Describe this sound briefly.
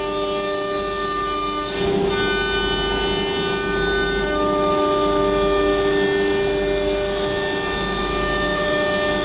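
CNC router running.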